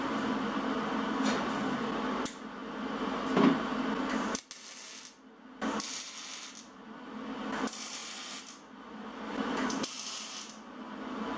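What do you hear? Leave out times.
MIG welding on thin steel sheet.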